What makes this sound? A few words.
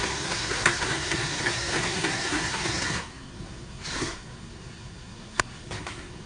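electric motor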